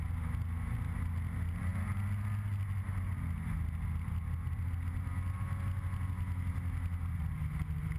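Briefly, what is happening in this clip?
Snowmobile engine running under way, its pitch rising and falling again and again with the throttle.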